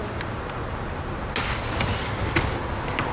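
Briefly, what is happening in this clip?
Plastic snap clips of an HP 255 G5 laptop's top case popping loose as a plastic pry tool works along the seam: a dozen or more sharp clicks, irregularly spaced, with some scraping of the tool against the plastic in between.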